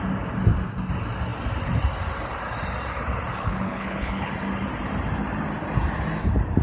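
Rear-loading garbage truck's diesel engine running as the truck drives slowly away, a steady hum over a low rumble.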